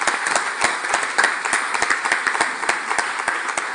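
Audience applauding: many hands clapping in a steady patter, easing slightly near the end.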